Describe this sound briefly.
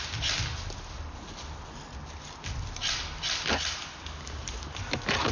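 Airsoft guns firing: scattered sharp clacks.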